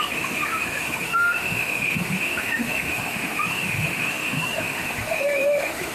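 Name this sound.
insects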